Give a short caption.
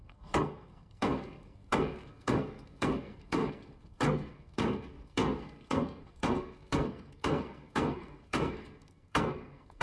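Hand hammer beating on the truck's crumpled sheet-metal front fender to straighten it.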